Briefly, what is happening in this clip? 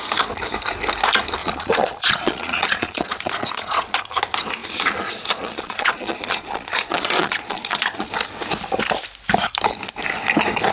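Wet, sloppy sounds of noodles and black bean sauce being handled, with many short clicks and taps of utensils against the dish.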